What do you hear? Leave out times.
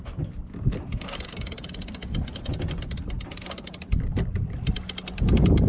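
Sailboat's sheet winch being cranked with its handle: rapid runs of ratchet clicks, two of them.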